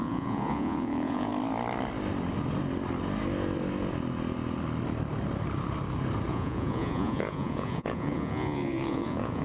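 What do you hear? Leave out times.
Motocross dirt bike engine heard from on board, revving up and down continuously as the throttle is worked through corners and straights.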